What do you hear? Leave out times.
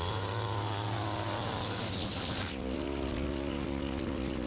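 String trimmer edging grass along a concrete curb, its small engine running, with the speed rising and falling as the throttle is worked.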